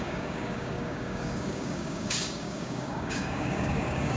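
Board-handling machinery running steadily. About two seconds in there is a short hiss of released air, and a fainter one follows a second later.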